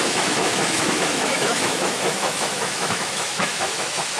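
Steam hissing around a departing steam train as its coaches roll past and away, wheels clicking in a steady rhythm, with one sharp clank about three and a half seconds in.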